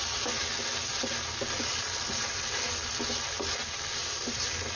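Chicken, onion, capsicum and grated carrot sizzling in a pan over a low flame while a wooden spatula stirs them, with irregular scrapes and taps of the spatula against the pan.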